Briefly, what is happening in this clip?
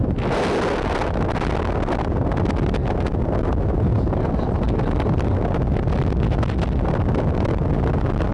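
Wind rushing steadily over the microphone on a moving motorcycle, with the motorcycle's engine running underneath.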